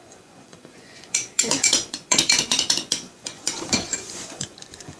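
Metal spoon stirring slime glue and water in a glass bowl, clinking rapidly against the glass. The clinking starts about a second in and thins out near the end.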